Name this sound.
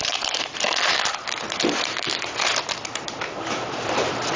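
booster pack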